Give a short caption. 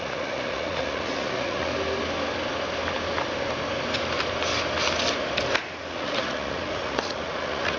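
A steady mechanical hum, with scattered clicks and light rattles of hard plastic parts being handled and fitted together.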